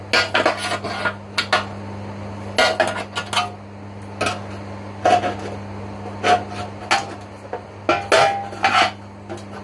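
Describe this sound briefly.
Irregular sharp metallic clanks and taps from sheet-steel parts being handled and worked, over a steady low hum.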